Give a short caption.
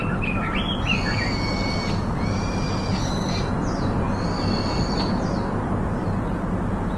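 Small birds chirping in short whistled calls over a steady low hum and hiss.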